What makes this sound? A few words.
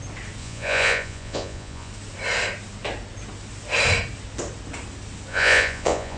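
breathing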